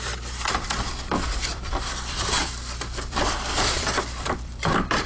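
Thin laser-cut balsa wood sheets handled in a cardboard kit box: light sliding, rustling and a few soft knocks as the sheets are shifted against each other, over a low steady hum.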